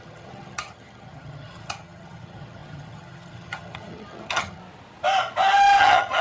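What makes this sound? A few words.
rooster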